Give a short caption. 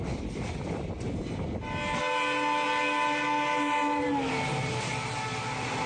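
Passenger train running on jointed track, heard from an open coach door: rumble and clickety-clack of the wheels over rail joints, slowly growing louder.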